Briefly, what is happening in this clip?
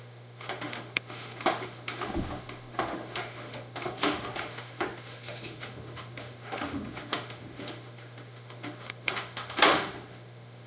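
Plastic clicks, knocks and rubbing as the front panel of an Epson R2000 printer is worked into place and snapped onto the printer body.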